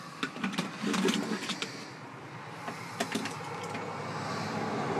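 Plastic clicks and knocks of wireless headphones being pulled out of a wooden cabinet, then a steady low hum slowly growing louder.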